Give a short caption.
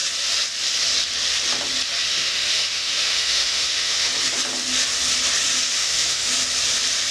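Diced potato, onion, capsicum and tomato sizzling steadily in hot oil in a metal pot while being stirred with a spatula, the vegetables briefly sautéing on high heat.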